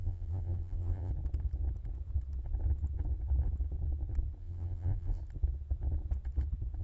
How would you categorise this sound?
Sound effects > Natural elements and explosions